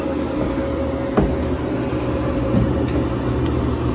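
Steady electrical hum and fan noise from an inverter running an electric heater under a load of about 1400 watts, with a single click about one and a half seconds in.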